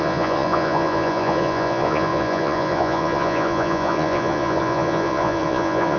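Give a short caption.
Electric foot spa running: a steady motor hum with water bubbling and a crackly fizz from the foam around the feet.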